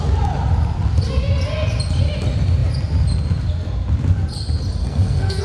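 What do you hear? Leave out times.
Sound of a basketball game in a large gym: a ball bouncing on the hardwood court under players' calls and shouts, all echoing in the hall.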